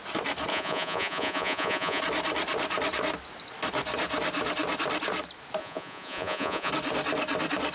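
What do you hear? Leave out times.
Hand saw cutting through bamboo in several bouts of quick strokes with short pauses between them, the hollow stalk ringing with a steady note under the teeth.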